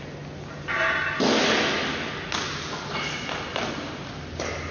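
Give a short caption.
Metal parts being set down and knocked about in a large echoing workshop: a string of irregular thuds and knocks.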